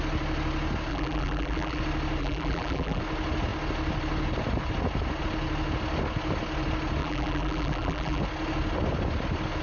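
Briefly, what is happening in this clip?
A vehicle engine idling steadily with a constant low hum, heard from inside the cab.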